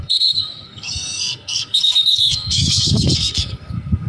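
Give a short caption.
Brahminy kite calling close by.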